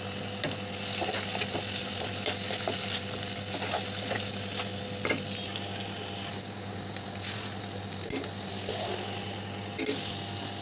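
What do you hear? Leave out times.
Chopped garlic.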